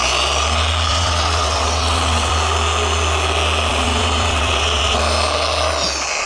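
Random orbital polisher running steadily on freshly painted and clear-coated bodywork during the final polishing stage, then winding down near the end.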